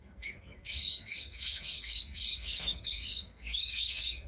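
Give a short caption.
Lovebirds chirping in rapid, high-pitched chatter, in runs broken by short pauses.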